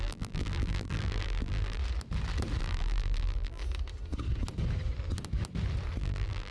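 Aerial fireworks going off nonstop: rising rockets and bursting shells make dense crackling and many sharp bangs over a heavy low rumble.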